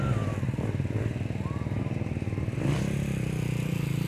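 Dirt bike engine idling with a steady, fast beat, picking up slightly about three seconds in.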